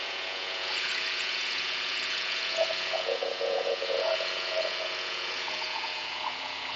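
Paramotor engine and propeller running steadily in flight, with wind rushing over the microphone. A short broken tone comes in about two and a half seconds in and stops about two seconds later.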